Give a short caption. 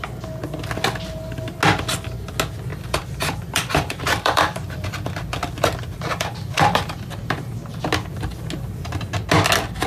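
Irregular clicks and crackles of an action-figure cardboard box and its plastic tray being handled and opened, coming in clusters with short quiet gaps.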